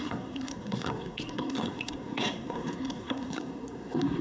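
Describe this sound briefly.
A metal spoon stirring runny chẩm chéo chili dipping sauce, thinned with chicken broth, in a glass bowl. The spoon clinks against the bowl in irregular light taps.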